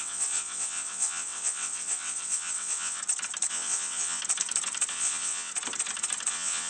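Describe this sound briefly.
Mamod SP7 twin sleeve-valve model steam engine.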